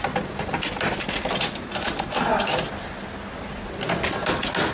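Screwdriver working the terminal screw of a three-phase isolator as a wire is tightened in: irregular sharp clicks of metal and plastic, with a quick run of louder clicks near the end.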